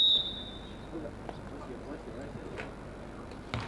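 Referee's whistle: one short, steady, high blast to start the point. Near the end comes a single sharp smack, a hand striking the ball for the serve.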